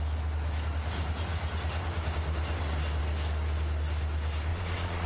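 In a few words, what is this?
freight train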